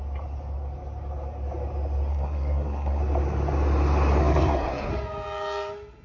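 Diesel locomotive approaching with a heavy low engine rumble and a few sharp clicks, then sounding its horn in one long blast about four and a half seconds in.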